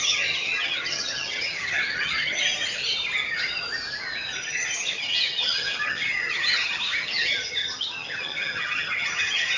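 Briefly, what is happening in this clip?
Many caged songbirds singing at once, such as oriental magpie-robins and white-rumped shamas. Their rapid whistles, trills and chatter overlap without a break.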